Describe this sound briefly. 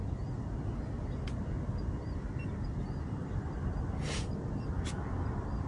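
Wind rumbling steadily on the microphone, with faint bird chirps.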